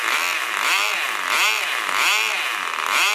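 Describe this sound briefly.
Nitro glow engine of a Junior 60 radio-control model plane running with a high-pitched whine.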